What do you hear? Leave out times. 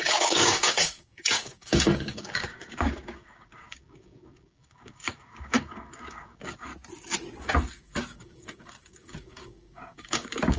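Clear plastic film crinkling and rustling as it is handled, in scattered bursts with small clicks.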